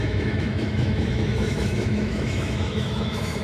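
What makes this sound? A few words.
freight train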